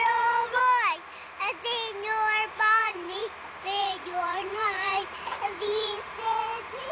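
A young girl singing a tune in a high voice: sustained notes broken by short pauses, with a quick downward slide about a second in.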